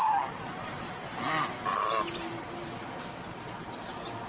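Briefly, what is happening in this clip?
Domestic brown Chinese geese honking.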